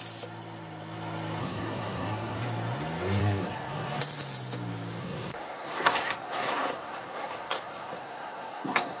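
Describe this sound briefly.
Stick (arc) welding steel rods to a steel frame: crackling, hissing arc in several bursts.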